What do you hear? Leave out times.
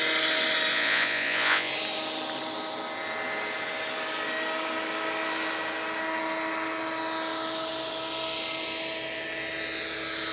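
Electric RC model helicopter (an Align T-Rex 500 under a scale Bell 212 body) flying: a steady high motor-and-gear whine, its tone sweeping as the model passes back and forth.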